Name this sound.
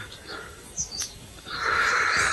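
person sipping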